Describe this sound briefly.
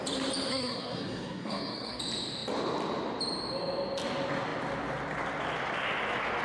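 Tennis rally: racquet strikes and ball bounces on the court, echoing around a large sports hall.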